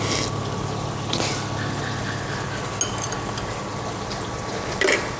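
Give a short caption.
Shabu hot pot broth bubbling steadily.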